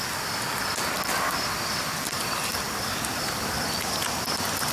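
Outdoor summer ambience: a steady high-pitched insect drone, with scattered light clicks and taps that come more often near the end.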